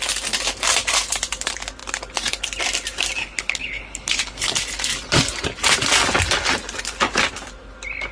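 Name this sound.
paper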